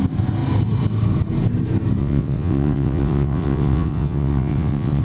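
Steady din of a crowded exhibition hall: many distant voices blending into a low, continuous rumble.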